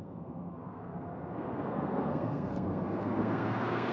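Low, steady vehicle rumble that grows louder from about one and a half seconds in.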